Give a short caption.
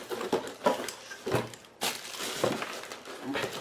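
Irregular clicking, clinking and rustling of cables and small metal parts being handled on a desk.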